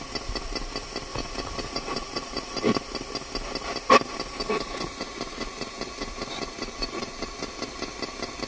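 Ghost-hunting spirit box sweeping through radio stations: a steady run of static chopped by rapid, even clicks, with a few short fragments of sound, one of which the investigators caption as a voice saying "me".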